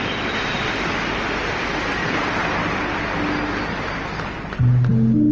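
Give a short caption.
Concert audience applauding, with a few whistles rising through the clapping.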